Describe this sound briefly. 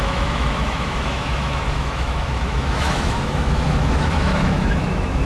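Road noise heard inside a moving car's cabin: a steady low rumble of engine and tyres.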